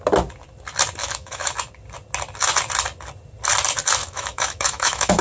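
MoFang Jiaoshi MF2S 2x2 speed cube being turned at speed during a timed solve: bursts of rapid plastic clicking and clacking. A single louder thump comes near the end.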